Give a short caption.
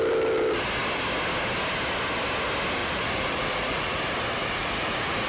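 Pere Marquette 1225's steam whistle sounding four separate blasts of a steady chord.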